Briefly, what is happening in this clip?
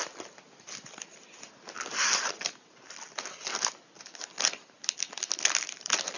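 Plastic wrapper of a Solero Red Berries ice lolly crinkling and tearing in irregular bursts as it is handled and opened.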